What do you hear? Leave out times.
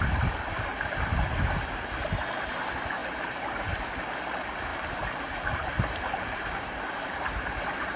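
Fast mountain river rushing and splashing over boulders in a steady rush of white water. Irregular gusts of wind buffet the microphone.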